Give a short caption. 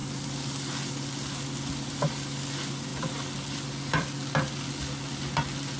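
Food sizzling in a frying pan as it is stir-fried, with sharp knocks of the utensil against the pan at irregular intervals, about a dozen in all.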